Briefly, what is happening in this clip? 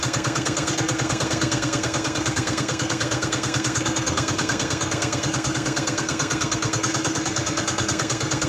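Small engine running steadily at a constant speed, with an even, rapid beat and a steady hum that does not rise or fall.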